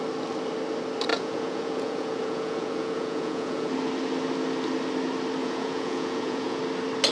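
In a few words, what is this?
pots and utensils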